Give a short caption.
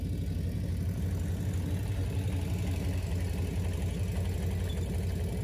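1940 Harley-Davidson UL's flathead V-twin engine running.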